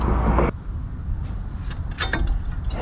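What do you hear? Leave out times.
Hand work on a Honda Pilot's front brake: scuffs, knocks and rubbing as the brake pads are worked out of the caliper.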